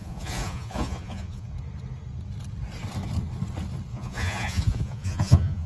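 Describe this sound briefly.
Gloved hand rustling and knocking against wiring and sheet-metal panel inside an outdoor AC condensing unit's electrical compartment, with a few sharp clicks, over a steady low hum.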